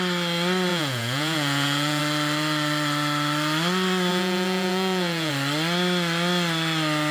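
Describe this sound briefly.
Stihl chainsaw running at full throttle while cutting through a log, its pitch dipping each time the chain bites into the wood.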